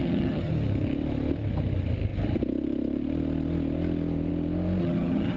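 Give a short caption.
Yamaha Warrior 350 ATV's single-cylinder four-stroke engine under hard riding on a dirt trail, the revs rising and falling again and again through throttle changes and gear shifts.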